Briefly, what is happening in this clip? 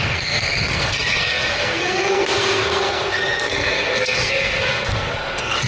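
Badminton rackets striking a shuttlecock in a large sports hall: sharp hits at irregular intervals, mixed with voices talking.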